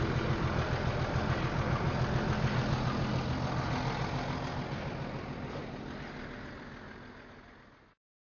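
Tractor diesel engine running steadily with an even low pulse, heard from inside the cab. The sound fades away over the last few seconds, then cuts off abruptly.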